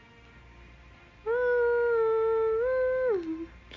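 A young woman humming one held note for about two seconds, stepping up a little near the end, then sliding down and stopping.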